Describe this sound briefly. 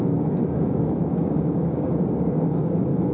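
Steady in-flight cabin noise inside an Airbus A321, a low, even drone of the engines and the rush of air over the fuselage.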